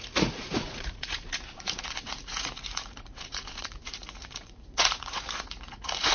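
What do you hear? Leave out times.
Trading-card box being opened and its foil card pack torn open by hand: scattered clicks and scrapes of cardboard.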